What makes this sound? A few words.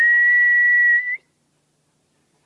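whistling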